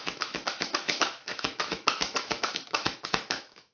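An oracle card deck being shuffled by hand: rapid light card clicks and taps, several a second, that stop just before the end.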